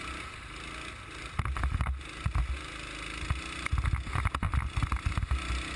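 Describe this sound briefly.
Go-kart engine running hard around a lapping circuit, heard from on board, its pitch rising and falling through the corners and straights, with irregular low buffeting and knocks on the microphone throughout.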